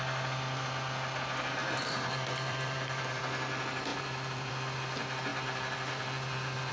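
Steady hum of the small electric motor in a motorized Cat Power Tower turning its feather-toy carousel, with a few faint taps over it.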